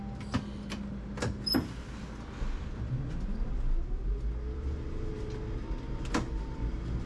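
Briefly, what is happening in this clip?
IMC Hess Lightram 19 DC trolleybus pulling away from a stop.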